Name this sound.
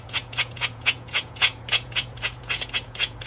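sandpaper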